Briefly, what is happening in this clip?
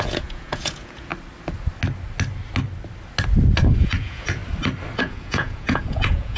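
Large knife chopping into a birch spoon blank held on a wooden chopping block.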